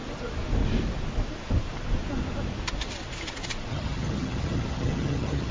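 Knife slicing a cucumber held in the hand, with faint cutting and handling noises and a few light clicks about two and a half to three and a half seconds in, over a low background rumble.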